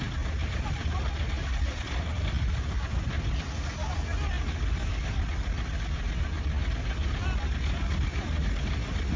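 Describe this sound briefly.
A steady low rumble under men's voices calling out on the shore.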